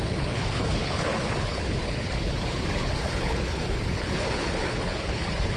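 Steady rush of churning water pouring through a dam spillway.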